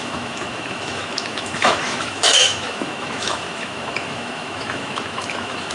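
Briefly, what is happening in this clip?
Eating by hand at a table: a few scattered light clicks and taps as food is picked at and handled against the dishes.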